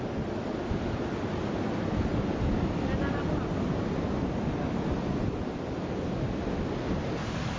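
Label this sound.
ocean surf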